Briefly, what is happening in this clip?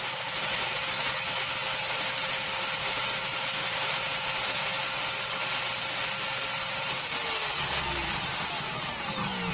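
Variable-speed corded electric drill motor running up under a slowly squeezed trigger.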